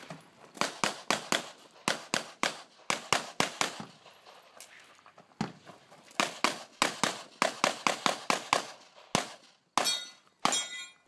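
Rapid gunfire from competition firearms at a 3-gun match: three quick strings of shots a few tenths of a second apart, the last string slower, with short pauses between strings.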